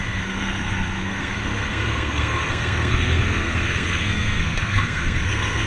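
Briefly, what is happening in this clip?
Go-kart running flat out on a track, heard from on board: the pitch of its motor rises along the straights and drops into the corners, again and again.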